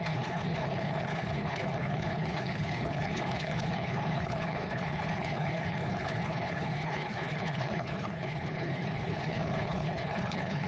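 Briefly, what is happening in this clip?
Steady rolling noise of a Bianchi Aria road bike riding up a tarmac lane at about 7 to 10 mph: tyre rumble with a hiss of moving air.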